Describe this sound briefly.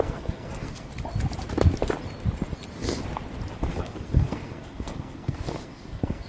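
Footsteps of a walker crunching along a muddy gravel track, picked up by a phone in a jacket chest pocket, a steady run of short scuffs and knocks.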